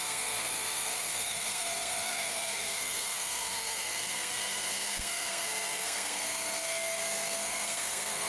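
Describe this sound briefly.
Stick (arc) welding on square steel tubing.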